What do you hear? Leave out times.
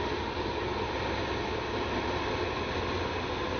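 Steady, loud mechanical drone with a low hum and a few steady tones running through it, unchanging throughout.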